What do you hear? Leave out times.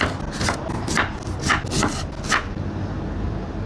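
Chef's knife cutting limes into wedges, the blade knocking on a bamboo cutting board.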